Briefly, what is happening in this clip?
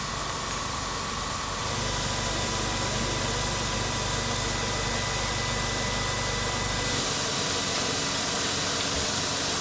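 Historic electric railcars standing under power, their onboard equipment giving a steady hum and rush with a low rumble.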